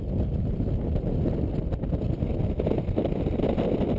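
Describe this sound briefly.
Strong wind buffeting the camera's microphone: a loud, steady, fluttering low rumble with no other clear sound above it.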